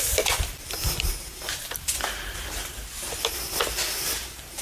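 Footsteps on a concrete floor and handheld-camera handling noise: a few scattered light clicks and scuffs over a low rumble, busiest in the first second and a half.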